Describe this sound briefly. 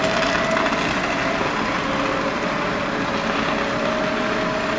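ÖBB class 1116 Taurus electric locomotive pushing a Railjet away from the platform, its traction whine slowly rising in pitch as the train gathers speed, and the sound fading as it draws off.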